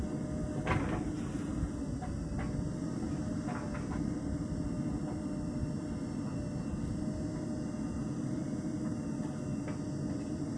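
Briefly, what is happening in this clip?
JCB 3DX backhoe loader's diesel engine running steadily as the backhoe arm works.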